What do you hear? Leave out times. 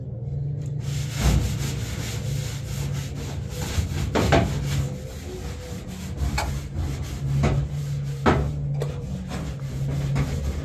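Hand-held cloth scrubbing a gas cooker's stovetop.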